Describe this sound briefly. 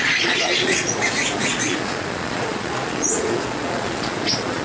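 Several small songbirds chirping and calling: many short, high chirps throughout.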